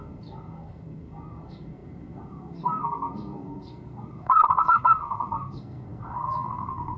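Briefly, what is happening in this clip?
Zebra dove (perkutut) cooing.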